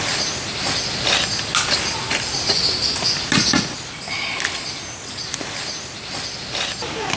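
Metal slotted skimmer clinking and scraping against an aluminium plate lid heaped with hot charcoal, spreading the coals over a clay biriyani pot for dum cooking: a few sharp clicks, the loudest two close together about three and a half seconds in. Behind it a steady high insect-like hum that stops near the end.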